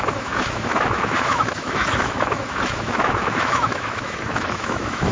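Jet ski running over choppy sea: water rushing and splashing against the hull, with wind buffeting the microphone. Near the end it gets louder and deeper.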